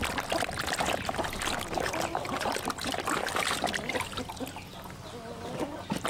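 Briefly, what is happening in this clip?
Water splashing and sloshing in a plastic basin as eggplants are washed by hand.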